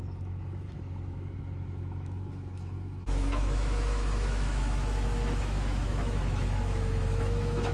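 Diesel engine of earth-moving machinery running steadily. About three seconds in it suddenly becomes louder and fuller, and a few sharp clanks come near the end.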